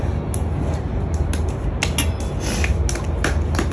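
Light, scattered clicks and taps, several a second and irregular, the loudest about two and three and a half seconds in, over a low steady hum.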